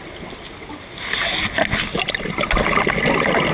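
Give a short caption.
Scuba diver breathing through a regulator underwater.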